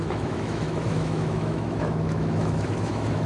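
Steady low hum of the steam freighter Wilfred Sykes's machinery as the ship passes close by, with wind rumbling on the microphone.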